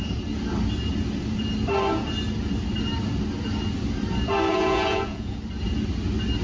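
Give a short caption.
Steady rumble of a moving Tri-Rail commuter train, heard from inside a coach.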